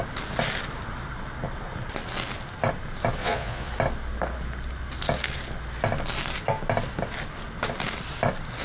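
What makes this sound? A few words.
spoon in pot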